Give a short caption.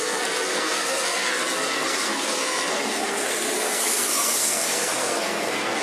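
Modified stock car V8 engines running laps on a paved oval, their pitch rising and falling repeatedly as the cars accelerate down the straights and lift for the turns.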